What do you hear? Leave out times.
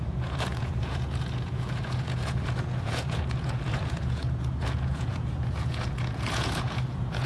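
Plastic bag of shredded cedar mulch crinkling and crackling as gloved hands pull at its top to tear it open.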